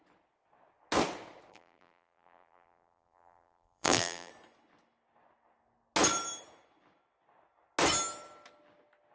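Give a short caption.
A PSA Dagger 9mm compact pistol firing 124-grain full metal jacket rounds in slow, aimed fire.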